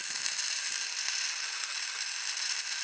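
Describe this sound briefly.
Stick-welding arc crackling and hissing steadily as the electrode burns, from a budget stick welder.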